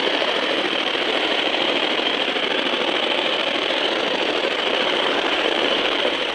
Poznan, Wilda district, yard of closed car school - high frequencies
walking around tall grass and bushes with a high frequency detector set to about 31kHz. Picking up the sound of feet going through the grass, grasshoppers chirping, some high notes of bird calls get registered too. so it's a mix of high frequencies and some of the ambience of the yard that the mics picked up anyway.